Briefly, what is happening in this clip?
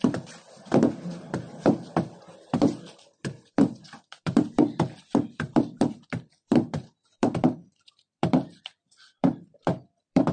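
Wooden hand tampers, heavy log rammers with handles, being dropped again and again onto loose soil to compact it, several worked at once.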